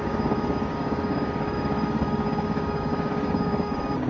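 Mil Mi-17 helicopter heard from inside the cockpit in flight: the twin turboshaft engines and rotor drive give a steady whine of several tones over a fast, low beating of the rotor.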